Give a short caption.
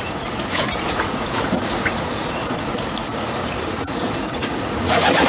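Water splashing and sloshing in a plastic bucket as a racing pigeon is held and rubbed in a force bath. The splashes come in a few short bursts, with small drips and trickles between them, over a steady thin high whine.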